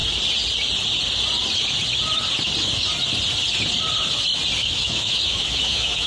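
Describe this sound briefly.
A large flock of young chicks peeping all at once: a dense, steady, high-pitched chorus.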